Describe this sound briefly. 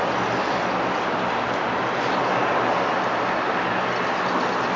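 Steady harbourside background noise with a low, even engine hum, from boats and distant traffic, running unbroken throughout.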